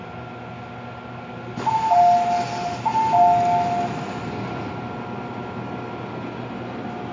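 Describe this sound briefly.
MTR M-Train passenger doors opening at a station stop.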